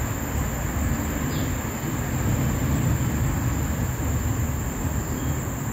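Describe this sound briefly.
Crickets trilling steadily at a high pitch over a low, even background rumble.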